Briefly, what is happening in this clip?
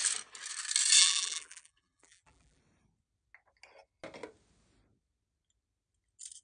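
Small plastic containers being handled and opened.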